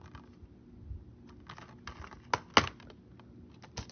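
Plastic Blu-ray case being handled and opened: a few scattered sharp clicks and taps, the loudest about three quarters of the way through.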